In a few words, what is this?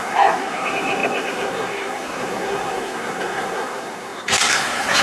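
lapping water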